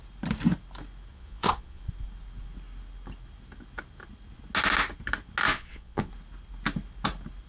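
Plastic clicks and knocks from the knobs of a toy washing machine being turned and pressed. Two louder clattering bursts come about four and a half and five and a half seconds in, followed by a few single sharp clicks.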